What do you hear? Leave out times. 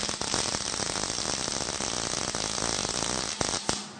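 MIG welding arc laying a butt weld on eighth-inch mild steel.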